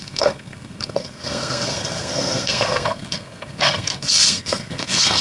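A scoring stylus drawn along a score line in cardstock on a grooved scoring board: a faint, steady scrape about two seconds long. About two thirds of the way in comes a sharp tap, then some light rustling and clicks as the card is handled.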